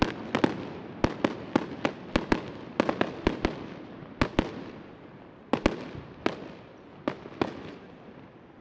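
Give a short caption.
Aerial fireworks shells bursting.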